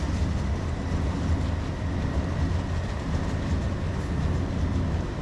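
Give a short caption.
Electric commuter train (a Moscow Central Diameter suburban multiple unit) running past, a heavy rumble with wheels clattering on the rails and a faint steady whine.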